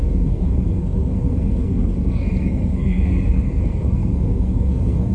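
Steady low rumble inside a car's cabin, with a faint high tone for a second or two in the middle.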